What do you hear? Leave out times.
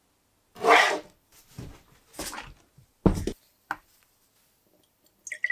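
Rust remover poured from a plastic jug into a small glass jar, gurgling, its pitch rising steadily as the jar fills.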